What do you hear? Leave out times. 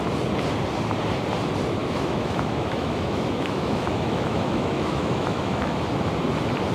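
Steady rushing of a fast-flowing river just below a waterfall, a continuous even roar of water.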